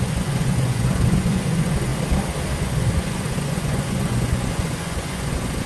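Toyota Lite Ace's four-cylinder engine idling with the air conditioning switched on, heard from inside the cab: a steady low hum under an even rush of air from the dash vents.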